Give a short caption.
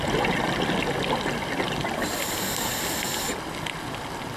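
Underwater sound of a scuba diver breathing through a regulator: exhaled bubbles gurgle and rumble in slow swells, with three short high hisses.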